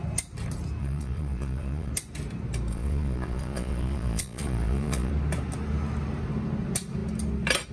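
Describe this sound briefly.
Scattered sharp clicks and clinks of lead-acid battery plates being handled and their lead lugs cut with hand snips.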